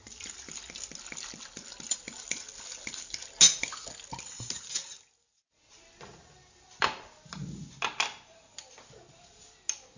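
Water poured into a stainless steel saucepan of cut green beans, splashing for about five seconds. After a short gap, a few clinks and a soft thud as a salt dish and spoon are set beside the pan, then a spoon scraping salt from the dish.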